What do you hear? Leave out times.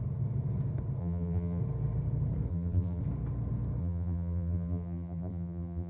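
City bus driving, heard from inside the passenger cabin: steady engine and road noise, with the engine note shifting in pitch several times as the bus changes speed.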